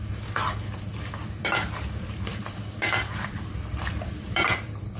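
Wooden spatula stirring and turning chopped raw jackfruit and drumstick pieces in a wet non-stick pan. The moist pieces shift and slide, and four or five sharper knocks of the spatula against the pan fall about a second apart.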